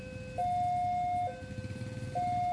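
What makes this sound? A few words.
crossing alarm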